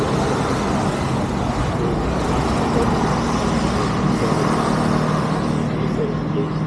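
Street traffic with a motor vehicle engine running close by; its steady low hum sets in about one and a half seconds in. Voices are heard faintly in the background.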